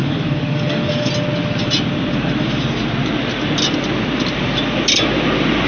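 Steady low background hum with a few faint metallic clicks, and one sharper click about four and a half seconds in, as a steel brake pipe is handled and fitted along a rear axle housing.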